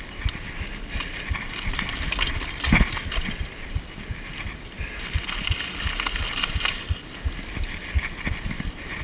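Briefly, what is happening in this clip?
Mountain bike being ridden over a timber log and grassy dirt track: the bike rattles and the tyres rumble with many small knocks and bumps. A few sharper knocks stand out.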